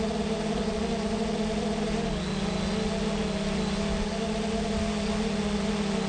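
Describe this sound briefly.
Drone's electric motors and propellers humming steadily, heard close up from the camera on board.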